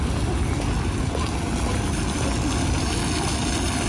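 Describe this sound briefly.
Wind rumbling on the microphone over steady rain hiss.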